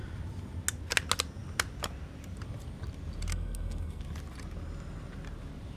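Nikon F 35mm camera's removable back and bottom plate being fitted and locked by hand: a run of sharp metal clicks about a half to two seconds in, then quieter handling and rubbing.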